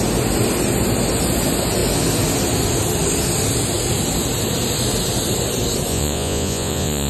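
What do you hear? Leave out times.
Compressed-air gravity-feed paint spray gun hissing as it sprays paint onto a car panel.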